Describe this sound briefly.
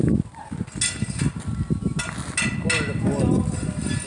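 People's voices talking, not close to the microphone.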